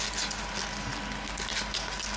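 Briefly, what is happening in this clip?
Origami paper being folded and creased by hand on a wooden tabletop: irregular, scattered crinkles and crackles of the paper as the folds are pressed.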